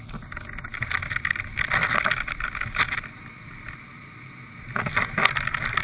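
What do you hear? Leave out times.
Car driving along snow-covered streets.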